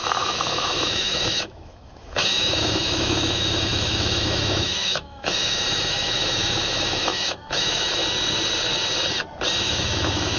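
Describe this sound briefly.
Cordless drill spinning a wire wheel brush against a painted red gumball machine part, scuffing the shine off so paint will adhere.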